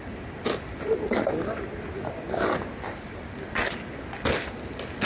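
Footsteps crunching on gravel, about one step every two-thirds of a second, getting louder as they come closer near the end. Before them come a few soft scrapes and rustles.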